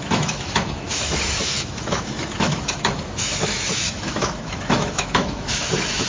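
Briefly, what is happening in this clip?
Wire stripping and twisting machine cycling.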